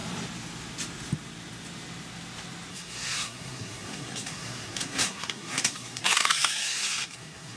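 Cordless drill-driver backing screws out of a mold, its motor whirring briefly about two and a half seconds in and again, louder, for about a second near the end, over a steady low hum.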